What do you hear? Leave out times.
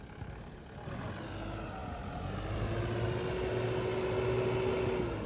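Guard World WD754 tractor's four-cylinder turbocharged diesel engine running steadily while driving a rotavator through dry soil.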